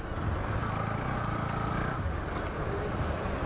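Steady riding noise from a motorcycle on the move: engine and wind noise running continuously with no break.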